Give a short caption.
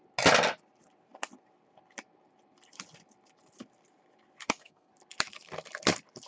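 Clear plastic wrapping being cut, torn off a trading-card box and crumpled by hand: two long spells of dense crinkling and crackling, with sharp clicks and taps from handling the box early on.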